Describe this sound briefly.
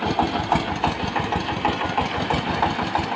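Single-cylinder diesel engine of a công nông farm tractor running steadily at idle, a rapid, even chugging.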